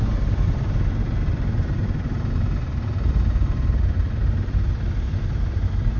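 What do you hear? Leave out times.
Cabin sound of a Volkswagen Taigun GT's 1.5 TSI turbocharged four-cylinder petrol engine on its stock exhaust while driving, heard as a steady low rumble together with tyre and road noise.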